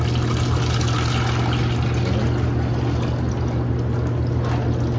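Used deep-fryer oil pouring in a steady stream from the fryer's fully opened drain valve into a plastic bucket, as the old oil is drained for an oil change. A steady low hum runs under it.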